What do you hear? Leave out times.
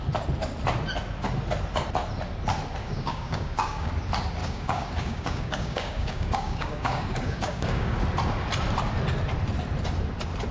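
Carriage horse's hooves clip-clopping on the street in a steady run of sharp strikes, over a continuous low rumble.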